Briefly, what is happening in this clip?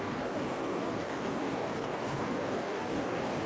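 2002 Malibu ski boat's LS1 V8 running at a steady towing speed: a steady engine drone under a broad rush of wind and water spray.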